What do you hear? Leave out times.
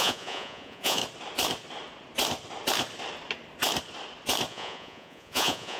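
Glock pistol fired in a stage, ten shots in five pairs.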